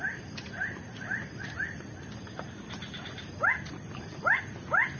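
An animal giving a string of short, upward-sweeping calls. They are faint and spaced at first, then louder and about two a second from a little past halfway.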